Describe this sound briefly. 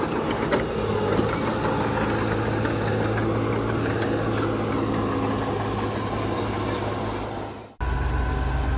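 Heavy earthmoving machinery at work: metallic grinding and squealing over a running diesel engine.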